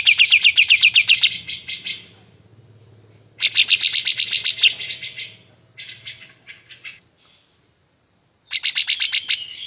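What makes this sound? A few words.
bulbul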